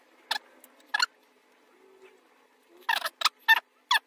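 Screw being turned with a hex key through the 3D-printed hot end mount, giving short squeaks and clicks: two single ones about a second apart, then a quick run of four near the end.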